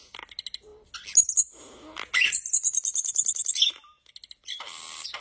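European starling singing: a jumble of clicks, whistles and rattles, with a loud buzzy rattle lasting about a second and a half in the middle.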